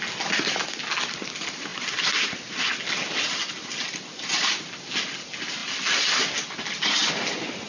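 Wrapping paper rustling and tearing in a series of short, faint bursts as a present is unwrapped by hand.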